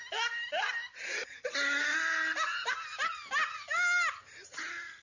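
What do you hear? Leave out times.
A man laughing loudly in a run of short rhythmic bursts.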